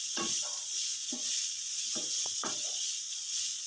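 Wooden spatula stirring and scraping grated coconut and shallots around a non-stick pan, in irregular strokes, over a steady sizzle of frying.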